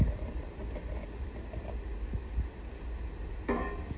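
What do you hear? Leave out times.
Low rumble and scattered soft thumps from the bowls and phone being handled.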